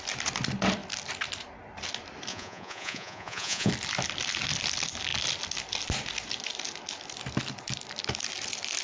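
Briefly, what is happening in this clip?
Plastic shrink wrap being torn and crumpled off a Blu-ray case.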